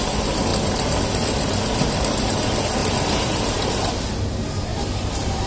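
Industrial sewing machine with a ruffler attachment stitching pleats into fabric, running at a fast, steady pace; the stitching stops about four seconds in, leaving a low hum.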